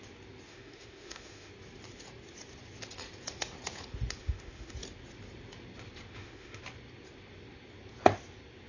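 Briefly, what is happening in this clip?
Hands handling a paper-covered board wallet box and paper toys: card and paper sliding and rustling with scattered small clicks and taps.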